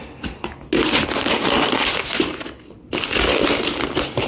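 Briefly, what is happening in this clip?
Packaging being crinkled and torn open by hand.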